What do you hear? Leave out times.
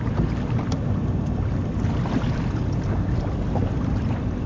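Wind buffeting the microphone over the rush of water along a sailboat's hull under way, with scattered small ticks.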